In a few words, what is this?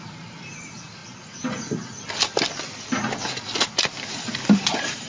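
ambience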